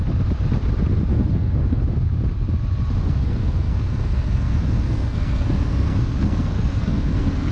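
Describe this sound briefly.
BMW R1150GS's air/oil-cooled boxer twin running under way, its note rising and falling with the throttle, under a heavy rush of wind on the microphone.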